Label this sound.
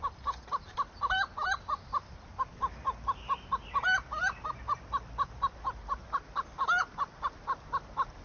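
chicken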